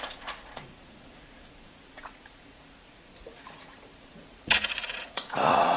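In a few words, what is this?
soda bottle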